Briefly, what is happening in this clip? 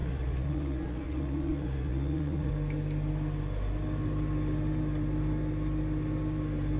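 Tractor engine running steadily under load as it pulls a combinator seedbed cultivator through ploughed soil, heard from inside the cab. A constant drone holding one pitch throughout.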